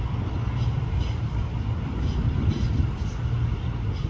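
A State Railway of Thailand express parcel train rumbles steadily and low as it runs away around a curve, with a few faint clicks.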